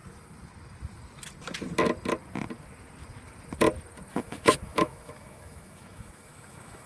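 A handful of short, hollow knocks and thumps in two clusters, about one and a half seconds in and again about three and a half to four and a half seconds in, as a large plastic lake-weed mat is pushed and handled in shallow water.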